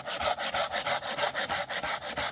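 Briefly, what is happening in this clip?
Hand saw cutting through a tree branch in quick back-and-forth strokes.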